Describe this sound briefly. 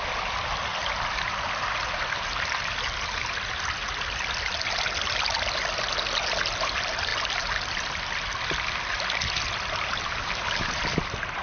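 Water running steadily with a continuous rushing hiss.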